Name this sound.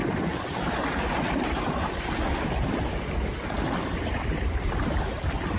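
waves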